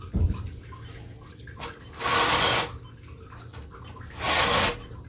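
Two brief swishing rubs about two seconds apart, a hand brushing across sheets of white board, with a few faint light clicks between them.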